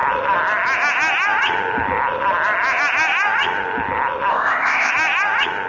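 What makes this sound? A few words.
sound clip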